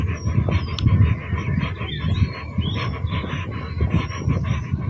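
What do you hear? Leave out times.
Footsteps on a dry dirt track at walking pace, with birds chirping in the surrounding trees.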